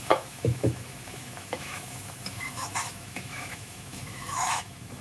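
Perforated steel spoon stirring a watery masala paste in a metal kadhai, with light sizzling and scattered clinks and scrapes of the spoon on the pan.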